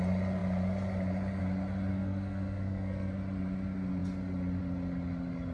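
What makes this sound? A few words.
diesel engine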